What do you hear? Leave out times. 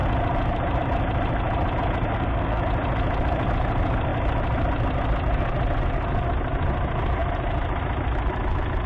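Ferguson TEF 20's 2.1-litre four-cylinder diesel engine running steadily at close range while the tractor pulls a plough.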